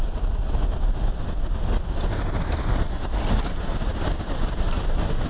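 Wind buffeting the microphone: a loud, steady low rumble with no clear tone.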